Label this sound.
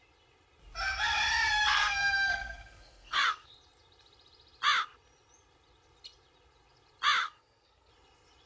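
rooster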